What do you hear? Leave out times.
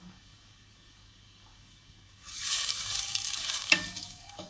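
Sliced onions sizzling in hot oil in a stainless steel pot as they are stirred with a wooden spoon.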